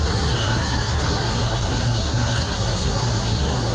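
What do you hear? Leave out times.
Steady outdoor ambience: insects chirring over a low, even rumble.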